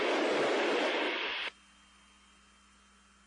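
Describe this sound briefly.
Shuttle flight-deck intercom audio.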